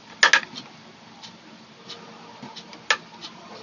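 Sharp clicks and small ticks of wire being handled, as stripped wire ends are twisted together by hand: a close pair about half a second in, a single click about three seconds in, and fainter ticks between.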